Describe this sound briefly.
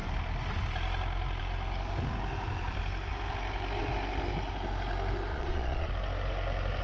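Escorts backhoe loader's diesel engine revving as its front bucket pushes soil.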